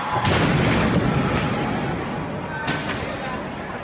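Arena roof and ceiling panels collapsing onto the court: a long crash of falling debris, heaviest about half a second in. Further impacts follow around one and a half and three seconds, and the crash slowly dies away.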